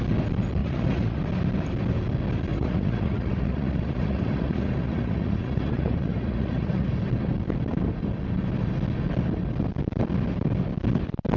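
Covered hopper cars of a freight train rolling past, a steady rumble of steel wheels on the rails.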